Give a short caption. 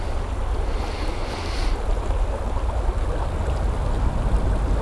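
Steady rush of river water flowing through shallow riffles, with a low wind rumble on the microphone.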